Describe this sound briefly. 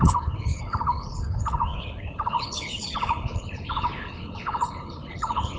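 Birds calling.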